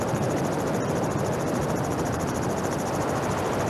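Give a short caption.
Helicopter rotor and engine noise heard from aboard the camera helicopter: a steady, unbroken rush that does not change.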